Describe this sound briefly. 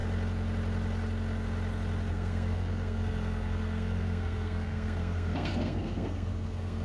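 Case 580 Super E backhoe loader's diesel engine idling steadily.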